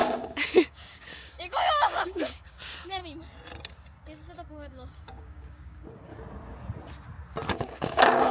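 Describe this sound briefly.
Short bursts of voices calling out.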